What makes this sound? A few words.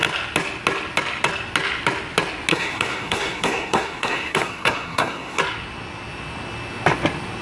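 knife chopping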